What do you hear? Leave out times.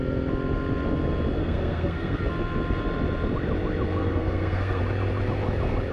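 Police motorcycle engine accelerating hard at speed, its pitch climbing again and again through the gears, over dense wind and road noise. A siren sounds in short repeated tones.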